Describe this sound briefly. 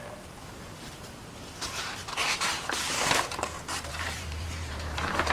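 Old newsprint magazine pages being handled and turned: soft papery rustles.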